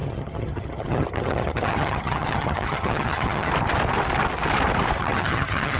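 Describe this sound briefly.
Rushing wind and water noise aboard a moving ferry, with wind buffeting the microphone in a constant crackle.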